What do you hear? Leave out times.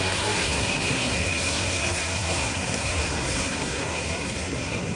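Freight train's last boxcars rolling past and away: a steady rumble of wheels on rail.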